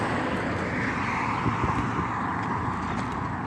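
Steady road traffic noise, with footsteps on the pavement.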